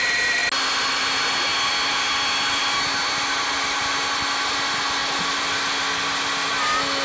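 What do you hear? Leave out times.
CNC router's motor running at high speed while its quarter-inch flat bit cuts a slot in a pine board: a loud, steady whine with cutting noise.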